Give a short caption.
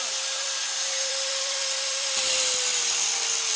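Electric angle grinder spinning freely.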